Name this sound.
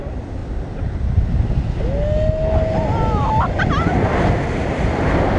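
wind noise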